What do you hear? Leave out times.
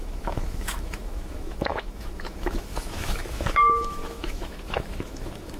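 Close-miked slurping of milk tea through a wide straw, along with chewing of tapioca pearls and glutinous rice balls. Many sharp, wet mouth clicks and a few longer slurps.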